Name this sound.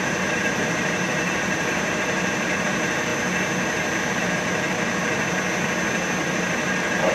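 milling machine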